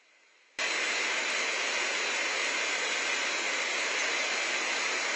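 A steady, loud rushing hiss with no pitch that starts suddenly about a second in and holds unchanged.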